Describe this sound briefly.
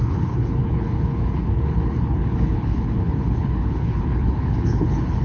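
Steady, low cabin roar of a Boeing 737 MAX 8 airliner in flight, the engine and airflow noise heard from a window seat.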